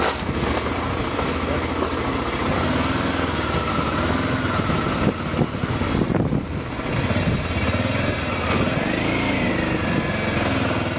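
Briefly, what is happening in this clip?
A car's engine running and its tyres rumbling over a rough gravel road, heard from inside the cabin, with a few sharp knocks and jolts from bumps in the road.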